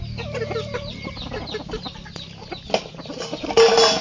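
Rooster pecking grain from a clay bowl, its beak tapping quickly against the bowl, with chickens clucking around it. A louder chicken call comes near the end.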